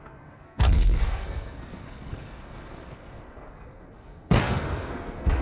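Explosions, like artillery fire: a heavy boom about half a second in, then two more near the end less than a second apart, each dying away in a long low rumble.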